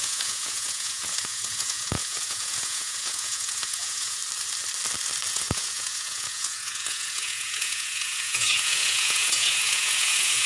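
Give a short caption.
Cauliflower and carrots sizzling as they are stir-fried in oil in a pan, a steady high hiss with a few sharp knocks of stirring now and then.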